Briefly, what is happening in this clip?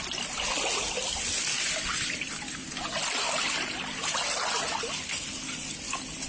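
Shallow river water sloshing and trickling as a hand scoop net is pushed and worked through the water under bank grass, with splashes from the hands and net.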